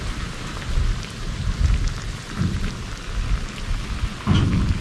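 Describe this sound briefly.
Steady sizzling and crackling of snails grilling in their shells over charcoal, with a low, uneven rumble underneath.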